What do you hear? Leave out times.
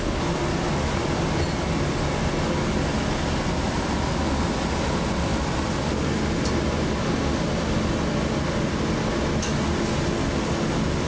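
Steady kitchen roar with a faint hum from the gas burners heating a row of earthenware pots of pork soup, with scattered light clicks of metal tongs as gloved hands arrange meat in the pots.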